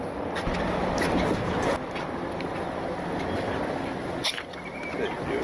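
Boat engine idling under steady wind and water noise, with a few short sharp knocks and clicks, the sharpest about four and a half seconds in.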